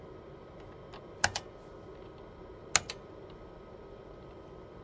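Two single keystrokes on a vintage IBM PC keyboard, about a second and a half apart. Each is a sharp clack followed at once by a softer click as the key comes back up. A faint steady hum runs underneath.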